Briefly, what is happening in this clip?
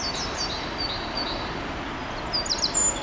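Eurasian wren singing: three loud bouts of rapid, high-pitched trills and rattles.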